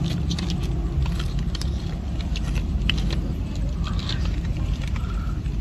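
Light rustling and scattered clicks as a freshly picked pineapple is handled by its spiky leaves, over a steady low rumble.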